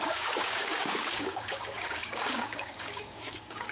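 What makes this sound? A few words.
water splashing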